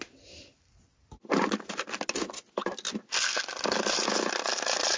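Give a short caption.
Almonds clattering as they are poured out of a plastic container: a dense rattle of many small hard nuts in two pours.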